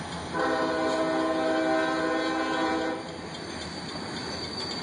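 Union Pacific freight train rolling past on the rails with steady wheel noise. A single long horn blast starts about half a second in, lasts about two and a half seconds, and cuts off.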